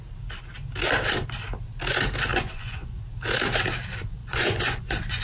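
Scissors snipping through paper, a series of short separate cuts about a second apart, cutting fringe strips along dotted lines.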